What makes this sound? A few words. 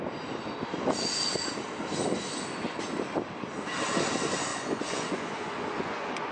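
train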